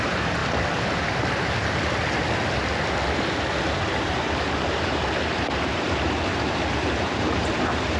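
Steady rushing of a creek flowing below, with one short tap about five and a half seconds in.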